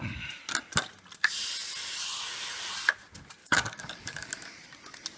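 Pump-up pressure spray bottle spraying, a steady hiss lasting about a second and a half, with a few handling clicks and knocks before and after it.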